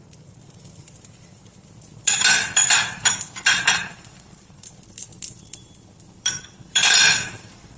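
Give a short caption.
A metal spoon clinks and scrapes against kitchen ware in three short bursts.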